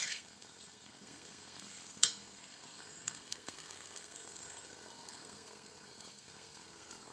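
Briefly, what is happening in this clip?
Mixed vegetables sizzling steadily in a wok as they are stir-fried.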